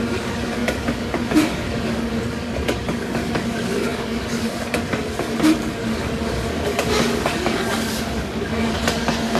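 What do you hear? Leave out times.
Freight train cars rolling past close by. Steel wheels click irregularly over rail joints, over a steady rolling rumble and a constant low hum.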